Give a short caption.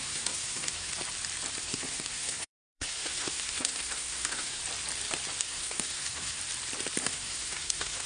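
Steady rain falling on a wet asphalt road, with many separate drops ticking through an even hiss.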